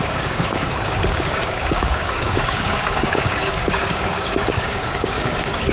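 Footsteps on stone paving, about one and a half steps a second, over a steady rush of running water.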